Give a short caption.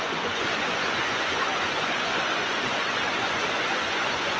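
Waterfall pouring: a steady, unbroken rush of falling water, bright and hissing, with no change in level.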